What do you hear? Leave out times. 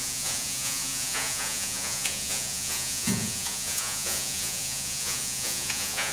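Scattered clicks and knocks from the sheet-metal electrical control box of a Mitsubishi Electric split air-conditioner indoor unit being handled, with its wiring shifting. A steady low hum and hiss run underneath.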